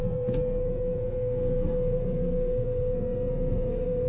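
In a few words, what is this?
floodwater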